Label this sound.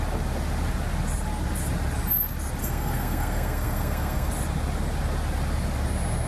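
car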